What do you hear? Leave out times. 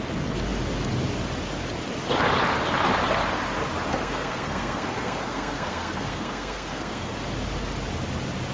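Heavy rain falling steadily.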